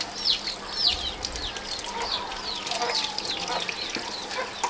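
Chicks peeping: a steady run of short, high calls that fall in pitch, about three a second, with tap water running faintly underneath.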